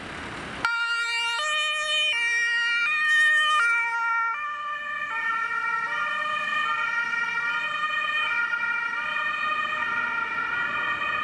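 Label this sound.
ambulance siren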